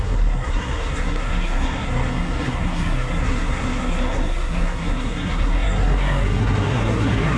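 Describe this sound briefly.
Kenworth T800 dump truck's diesel engine running steadily as it pulls a loaded side-dump trailer through slow city traffic, the drone swelling now and then.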